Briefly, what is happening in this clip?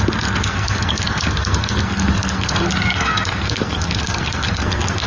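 Two kittens lapping water from a bowl: a fast, faint run of tongue clicks.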